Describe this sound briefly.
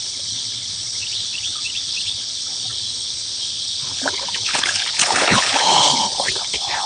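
Hooked fish splashing at the water's surface while it is played on a rod.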